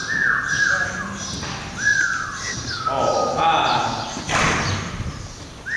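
A person's drawn-out, falling calls urging a loose horse on, repeated several times, over small birds chirping. A single sharp crack comes near the end.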